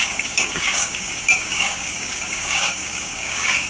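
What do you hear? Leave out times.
A plastic spatula stirring and scraping chunks of chicken and potato through a thick sauce in a frying pan. It makes irregular scraping strokes and a few sharp taps against the pan.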